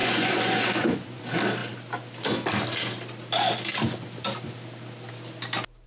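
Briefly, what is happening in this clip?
Cobra Class 4 cylinder-arm leather sewing machine stitching a liner onto a leather belt: a few clicks, a steady hum, a short stop.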